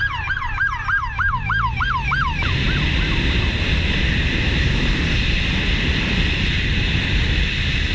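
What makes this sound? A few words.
siren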